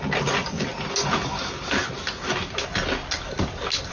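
Mouth sounds of eating: chewing with soft, irregular clicks and smacks, a few a second.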